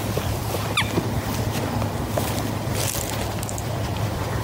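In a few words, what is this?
squeaky ball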